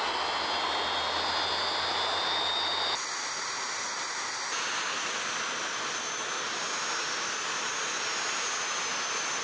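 Jet engines of BAE Hawk trainer jets running on the ground: a steady rushing noise with a high, thin whine. The whine jumps in pitch about three seconds in, and the noise gets louder and fuller near the end.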